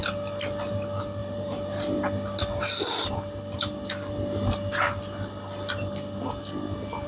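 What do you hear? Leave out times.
A person eating at close range: small chewing and mouth clicks throughout.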